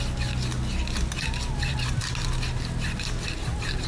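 A small wire brush scratching in quick, irregular strokes as it is twisted inside a brass refrigeration process-port fitting, cleaning the bore before it is brazed onto the tubing. A sharper click comes near the end.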